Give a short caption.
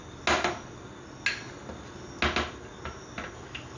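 A spoon clinking and knocking against a small glass bowl held over a plastic blender jar while thick condensed milk is scraped out of the bowl.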